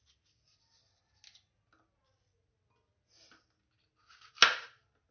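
Kitchen knife slicing through an apple against a cutting tray: a few faint cuts, then one sharp, loud knock of the blade about four and a half seconds in.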